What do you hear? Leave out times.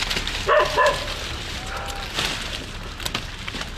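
A dog barking in short, repeated barks, singly and in quick pairs and threes, over a constant crackling rustle.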